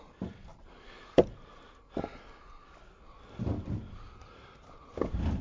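Dry black locust firewood rounds being handled and stacked: a few sharp wooden knocks as the rounds strike each other, the loudest about a second in. Duller thuds follow around three and a half and five seconds in.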